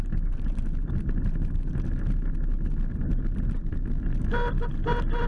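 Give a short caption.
Electric 8 mph mobility scooter driving steadily over tarmac: a constant low rumble with a faint steady whine.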